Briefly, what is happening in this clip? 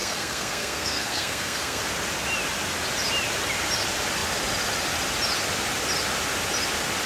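Steady rush of water from the Ssang Falls, twin waterfalls in Mureung Valley, with birds chirping in short high calls over it throughout.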